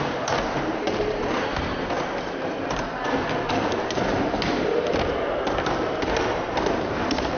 R. Luís de Camões, Rio de Janeiro, Brazil - Centro Municipal de Artes Hélio Oiticica
Festival Multiplicidade - Chegada ao Happening.
Rio de Janeiro, Brasil